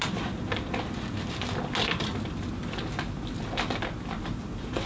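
Stiff gele headwrap fabric rustling and crinkling under the hands as it is pushed and pressed firm, in irregular crackles, the loudest about two seconds in.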